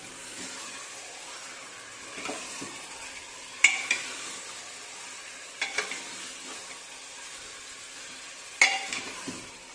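Chicken curry sizzling in an open pressure cooker while a metal ladle stirs it, the ladle knocking sharply against the pot about four times.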